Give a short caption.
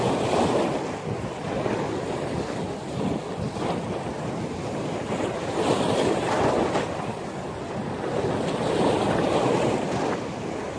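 Ocean surf in a windstorm.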